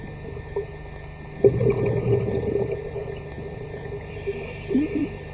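Scuba diver's exhaled bubbles gurgling underwater: one burst of bubbling about one and a half seconds in that lasts over a second, then a few fainter gurgles near five seconds, over a faint steady hum.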